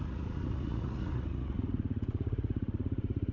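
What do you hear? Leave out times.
KTM EXC-F 350's single-cylinder four-stroke engine running hard under load, its pitch rising and falling continuously as the throttle is worked.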